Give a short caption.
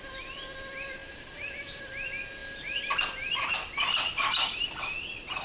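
Rainforest animal calls.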